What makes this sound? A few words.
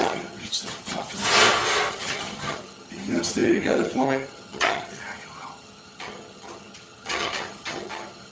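arc welder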